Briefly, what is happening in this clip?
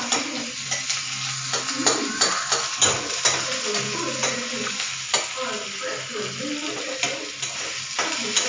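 Onion pieces frying in hot oil in a black kadai, sizzling steadily while a steel spatula stirs them, its edge clicking and scraping against the pan many times.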